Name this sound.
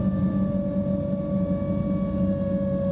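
truck belt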